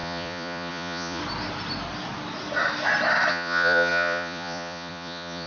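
A rooster crowing once, about two and a half seconds in, over small birds chirping.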